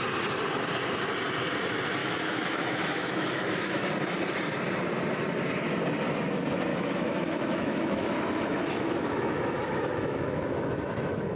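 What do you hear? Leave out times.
Jet engines of the nine-ship Frecce Tricolori formation of Aermacchi MB-339 PAN jet trainers flying overhead.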